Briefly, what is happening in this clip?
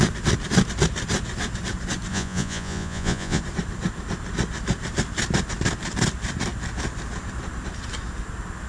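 Cloth pad scrubbed quickly back and forth on a fiberglass boat hull, rubbing off decal adhesive softened by sticker remover.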